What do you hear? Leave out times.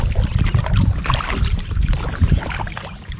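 Double-bladed paddles of an inflatable kayak dipping and splashing in lake water at an irregular pace, water dripping off the blades, over a steady low rumble.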